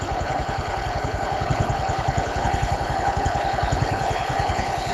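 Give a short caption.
An engine idling steadily: a constant hum over a fast, even low pulse that does not change.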